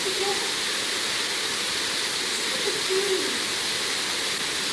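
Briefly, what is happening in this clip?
Steady hiss of an old live theatre recording.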